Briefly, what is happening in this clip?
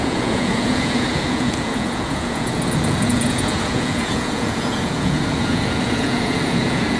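A train running on the line.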